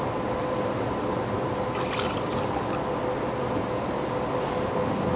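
Liquid poured in short trickles from a small cruet into a chalice, at the preparation of the gifts, twice, over a steady faint hum.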